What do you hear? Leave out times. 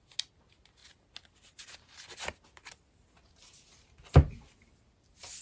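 A deck of tarot cards shuffled by hand over a table.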